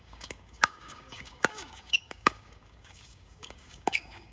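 Pickleball rally: paddles hitting the plastic ball back and forth, a string of sharp hits less than a second apart.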